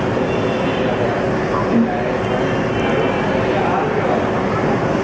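A WDM-3A diesel locomotive's ALCO engine running steadily as the loco approaches slowly, mixed with background voices of station chatter.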